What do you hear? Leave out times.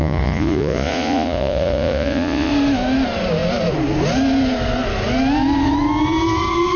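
FPV quadcopter's electric motors and propellers whining, the pitch rising and falling with the throttle.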